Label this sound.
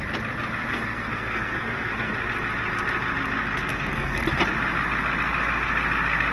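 truck engine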